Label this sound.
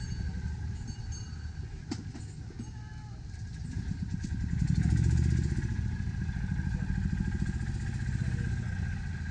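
utility cart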